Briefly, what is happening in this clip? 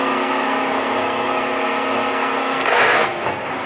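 Warco lathe running steadily, driving a Lucas motorcycle dynamo.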